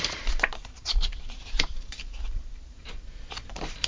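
Pages of a small glossy album photo book being turned by hand: paper rustling, with several sharp page flicks.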